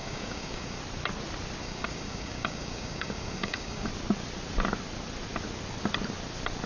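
About fifteen light clicks and taps at irregular intervals over a steady hiss, with a duller knock about four and a half seconds in, like small hard objects being moved and knocked together.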